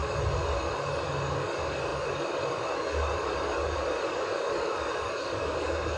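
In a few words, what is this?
hiss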